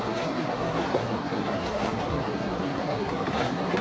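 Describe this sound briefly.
Steady rush of flowing stream water, with a few faint ticks.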